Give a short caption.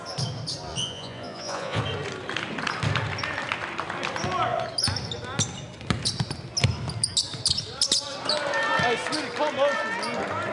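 Indoor basketball game: a ball bouncing on the court among sneaker squeaks and players' and crowd voices in a large gym.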